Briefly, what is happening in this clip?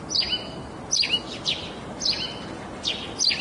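A bird chirping over and over.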